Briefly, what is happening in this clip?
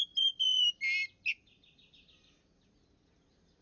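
Oriental magpie-robin singing.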